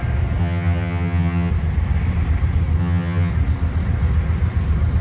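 Amtrak passenger train's cars rolling along the rails, a steady low rumble of wheels on track.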